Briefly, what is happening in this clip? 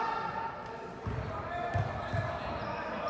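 A basketball bouncing on a hard court floor in a large, echoing hall, with repeated irregular thuds. Players' voices call out over it.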